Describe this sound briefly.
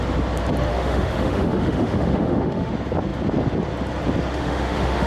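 A car driving along a wet asphalt country road, heard from inside the cabin: a steady low rumble of engine and tyres under an even road hiss.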